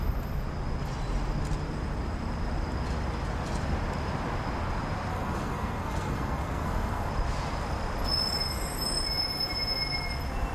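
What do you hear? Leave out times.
City street traffic.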